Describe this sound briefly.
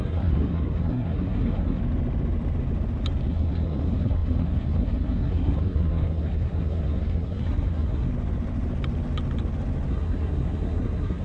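Sailboat's inboard engine running steadily under way, a low even hum, with water rushing past the hull.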